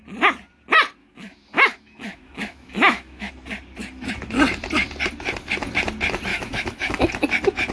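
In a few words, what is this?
dog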